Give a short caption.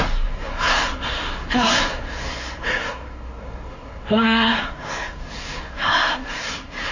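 Heavy, out-of-breath gasping and panting from wrestlers worn out by the struggle, with a couple of short voiced grunts among the breaths.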